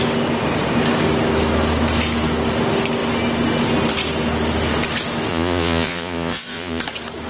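Steady low machine hum of an indoor ski hall, with a run of sharp clacks from about halfway through as a slalom skier hits the plastic gate poles on the way past.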